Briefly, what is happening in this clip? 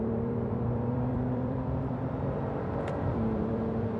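Porsche 911 Carrera's twin-turbo flat-six engine accelerating over steady road noise.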